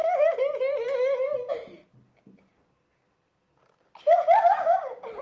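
A boy giggling in a high, rapidly wavering voice for about two seconds, then after a pause of about two seconds a second loud burst of laughter.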